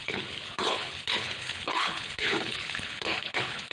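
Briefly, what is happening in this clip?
Onion, garlic and ginger sizzling in hot oil in a metal wok, stirred with a metal spoon that scrapes and clinks against the pan many times.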